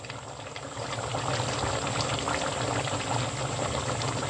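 Chicken curry gravy bubbling at a simmer in a pan on a gas burner: a steady hiss full of many small pops.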